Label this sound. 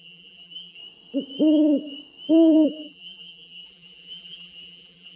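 owl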